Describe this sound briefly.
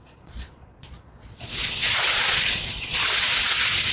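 Dry rose canes and dead leaves rustling and crackling as cut branches are worked and pulled out of the bush.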